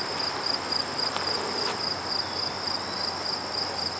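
Crickets chirping, a faint high trill pulsing fast and evenly.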